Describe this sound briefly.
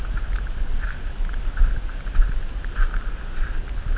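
Footsteps crunching on loose volcanic cinder over a steady low rumble.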